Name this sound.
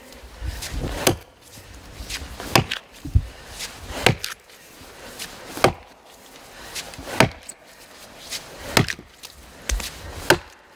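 axe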